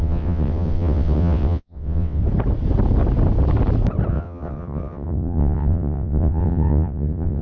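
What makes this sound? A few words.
wind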